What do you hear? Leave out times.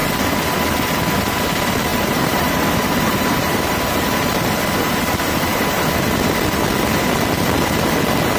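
Steady engine and rotor noise of the aircraft carrying the camera in flight, with a constant high whine running through it.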